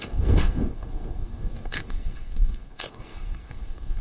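Four sharp clicks and knocks from handling a fishing rod and spinning reel, over a low rumble of wind on the microphone.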